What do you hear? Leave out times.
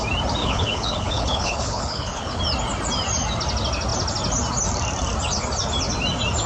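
Small birds chirping and singing in bursts, with a few rapid trills, over a steady background hiss and rumble.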